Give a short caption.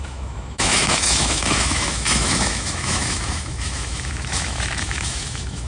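Footsteps of two people crunching through dry leaf litter and twigs on a forest floor.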